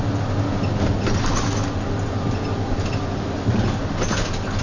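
Inside a moving city bus: the bus engine's steady low drone, with short bursts of rattling and clattering about a second in and again near the end.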